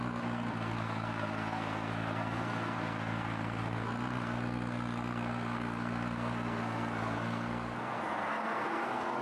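McLaren P1's twin-turbo V8 engine settles from a rev flare into a steady idle, with its note falling sharply in the first half-second. Near the end the idle drops out and a different engine note rises and falls.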